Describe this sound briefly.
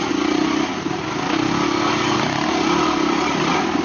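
Yamaha WR250R's 250 cc single-cylinder four-stroke engine running continuously at low revs on a trail ride, the revs rising and falling as the throttle is worked.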